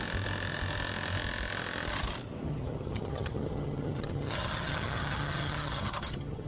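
Power drill with a socket running a nut down the threaded rod of a steel crossarm clamp, tightening it against the wood. It runs with a steady whine for about two seconds, stops, then runs again for about two seconds near the end.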